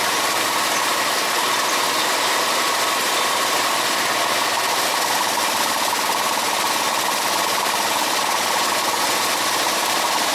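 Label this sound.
ATV engine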